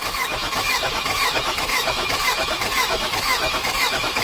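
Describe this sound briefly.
Starter motor cranking a Volvo B230 four-cylinder engine over for a compression test, with a steady rhythmic churn.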